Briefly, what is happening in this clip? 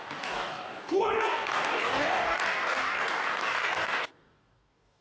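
Table tennis rally: the ball cracks sharply off the bats and bounces on the table at an irregular pace.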